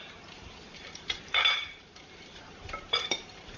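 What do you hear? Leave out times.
Sharp clinks of a serving bowl and metal whisk knocking against a glass mixing bowl as chicken wings are tipped into batter.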